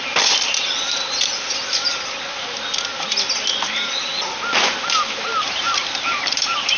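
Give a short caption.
Tent-pitching handling sounds.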